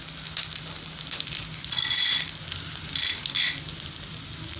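Dried red chillies and chana dal frying in a little oil in a metal kadai: a steady crackling sizzle full of small pops. A metal spatula stirring them gives two louder stretches, about two seconds in and again around three and a half seconds in.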